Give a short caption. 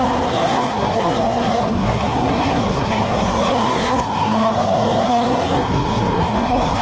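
Renault Clio R3 Maxi rally car's 2.0-litre four-cylinder engine driven hard on a tarmac stage, its revs climbing and dropping again and again through gear changes and corners, over a constant rush of wind and road noise.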